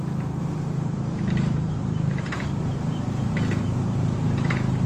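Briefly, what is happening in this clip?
Homemade engine-block cylinder honing machine running on its 1 hp electric motor: a steady low hum.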